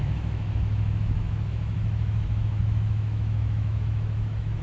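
Steady low rumble of road traffic on the bridge overhead, easing slightly near the end.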